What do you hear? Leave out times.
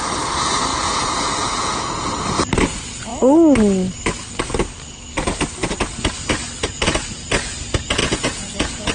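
Consumer fireworks.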